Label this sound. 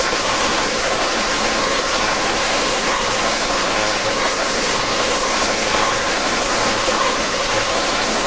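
waterfall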